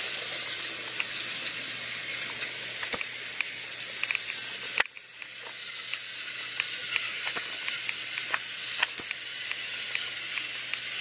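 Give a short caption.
Motorised toy Thomas the Tank Engine train running: the steady whir of its small motor and gears, with a scatter of light clicks.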